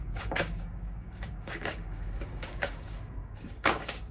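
A deck of large cards shuffled by hand, a run of quick, irregular soft flicks and slaps of card on card, with one sharper, louder snap about four seconds in.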